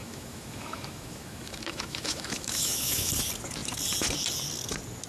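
Tackle handling on a skiff while a small tarpon is fought on a fly rod: scattered sharp clicks and taps, with two brief hissing rushes about three and four seconds in.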